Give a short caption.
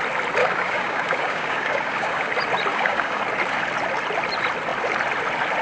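Steady rush of running water, like a stream flowing.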